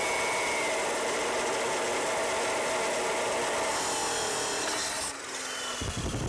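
Metal-cutting chop saw slicing through steel round stock, a steady grinding whine under load. For about a second near the end a low fluttering rumble joins it.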